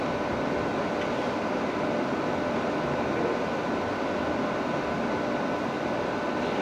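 Steady background hiss with a faint constant hum, like ventilation noise in a hall, unchanging throughout.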